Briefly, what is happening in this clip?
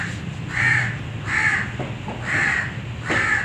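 Crow cawing repeatedly.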